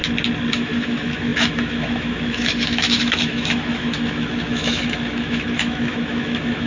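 Paper envelope being opened by hand, giving a scatter of short paper crackles and rustles over a steady low hum.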